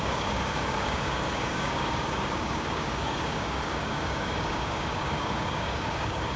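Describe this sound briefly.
Heavy diesel truck engine idling steadily.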